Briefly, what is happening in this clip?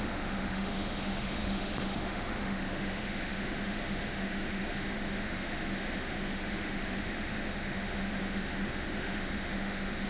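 Scania Omnicity single-deck bus idling at a standstill, heard from inside the cabin: a steady low engine hum and rumble.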